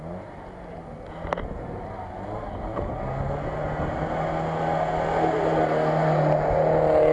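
Off-road 4x4's engine running under load as it drives through mud, growing steadily louder as it comes closer. A sharp click sounds about one and a half seconds in.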